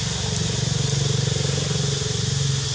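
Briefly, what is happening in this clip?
Steady outdoor background: a low, even hum under a high, even hiss.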